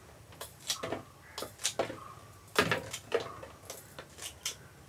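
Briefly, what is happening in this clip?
A long kitchen knife peeling and cutting tapioca (cassava) root over a bamboo tray: a run of sharp, irregular scrapes and knocks. Bird calls sound in the background.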